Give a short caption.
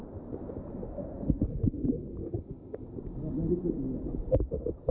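Mine water cascading and splashing over rock right at the microphone, heard as a dull, low rushing with scattered knocks and splashes.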